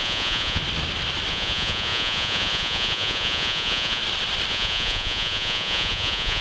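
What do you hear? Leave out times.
Heavy rain pouring down in a storm, a dense steady hiss, with low rumbles swelling and fading several times.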